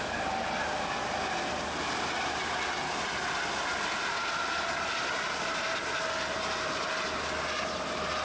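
US Coast Guard HH-65C Dolphin helicopter flying overhead, its twin turboshaft engines and rotors making a loud, steady noise with a high whine that drifts slightly in pitch.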